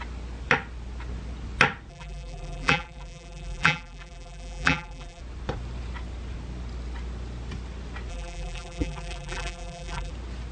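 Kitchen knife cutting down through a block of firm tofu and knocking on a wooden cutting board: six sharp strikes about a second apart, stopping about five seconds in, followed by quiet handling with one faint tap.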